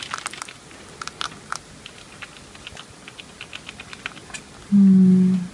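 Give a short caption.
Pet rats crunching dry pellet food: an irregular run of small, crisp clicks.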